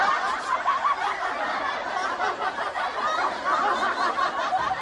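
A group of people laughing, many voices overlapping without a break.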